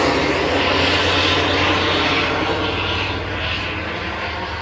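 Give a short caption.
K-210 jet turbine of a giant RC F-86 Sabre model passing overhead.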